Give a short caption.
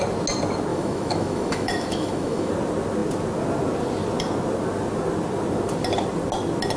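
Metal spoon clinking against a small glass bowl as salad dressing is spooned into it: scattered light clinks.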